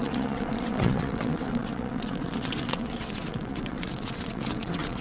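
Seoul Metro Line 5 subway train running, heard from inside the carriage: a steady rumble with rattling and scraping, and a low hum that fades about half a second in, near a short bump.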